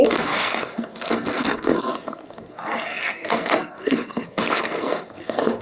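A hand kneading and squeezing a cloth soaked in wet wall-putty slurry in a plastic bucket, making irregular wet squelching and crumpling sounds, with a few sharper squelches in the middle.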